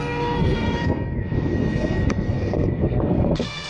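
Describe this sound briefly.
Electric motor and propeller of an RC Powers F18 V2 foam model jet whining in flight, its pitch stepping up and down with throttle changes a few times. Wind rumbles on the microphone underneath.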